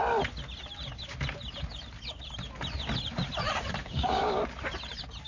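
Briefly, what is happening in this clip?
A brood of young chicks peeping constantly in high, rapid chirps.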